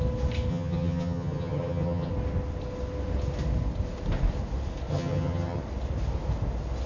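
Kawasaki light-rail car running along the track, heard from inside the car: a steady low rumble from the wheels and running gear, a steady whine that fades slightly partway through, and a few faint clicks.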